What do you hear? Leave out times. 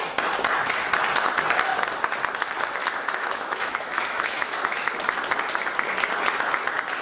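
Audience applauding: after a hush.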